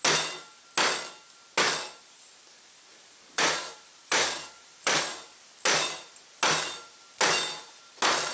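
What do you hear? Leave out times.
Dog place cot's PVC pipe frame knocked down on its feet onto a rubber surface, over and over, to drive the fabric down tight on the frame.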